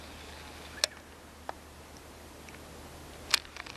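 A few sharp clicks over faint steady background noise: one about a second in, a weaker one just after, and a louder one near the end followed by several faint ticks.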